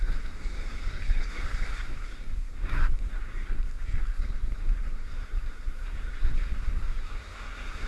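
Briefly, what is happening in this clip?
Small ocean surf washing onto the beach in slow swells, under a steady rumble of wind on the microphone.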